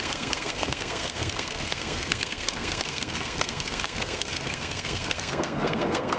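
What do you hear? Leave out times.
Hail and heavy rain pelting down in a steady hiss.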